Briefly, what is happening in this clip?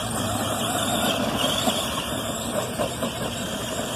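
Arrma Granite Voltage RC monster truck's brushed electric motor running as the truck drives and turns on a grass lawn.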